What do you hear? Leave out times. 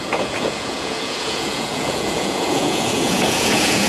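A Hojo Railway diesel railcar approaching the station, growing steadily louder.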